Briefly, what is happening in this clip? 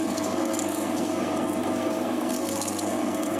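Mini metal lathe running steadily, its motor and drive giving a constant hum with several steady tones.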